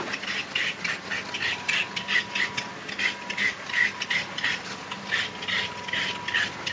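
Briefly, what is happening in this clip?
Hand-peeling vegetables: a kitchen knife scraping and cutting papery skin from an onion.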